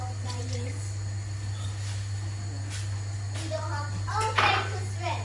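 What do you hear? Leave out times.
Indistinct voices in the background, not the cook's narration, over a steady low hum.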